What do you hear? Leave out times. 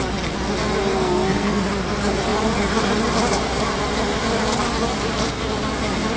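Continuous buzzing with a wavering pitch, at a fairly steady level with a few brief louder moments.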